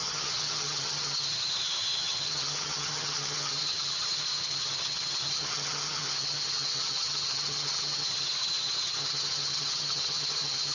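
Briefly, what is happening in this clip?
A camera drone's motors and propellers whirring loudly, close to the microphone: a steady high whine over a low hum.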